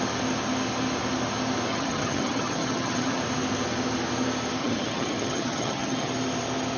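Steady whir and hum of a powered-up Haas Super MiniMill CNC vertical machining center at its open electrical cabinet: an even noise with a constant low hum tone and a high hiss.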